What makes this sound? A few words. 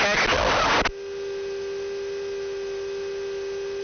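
aircraft radio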